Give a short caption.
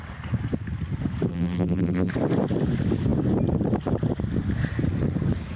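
Wind blowing across the microphone, loud and gusting unevenly.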